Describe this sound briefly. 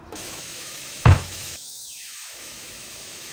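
Kitchen tap running over a zucchini held in the stream, the water splashing into a stainless steel sink.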